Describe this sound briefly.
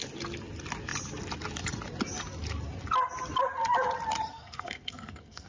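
Dog chewing and crunching raw meat from a hand, with many short wet clicks of the jaws.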